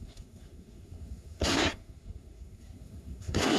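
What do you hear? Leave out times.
Snow shovel scooping and scraping snow in a steady rhythm.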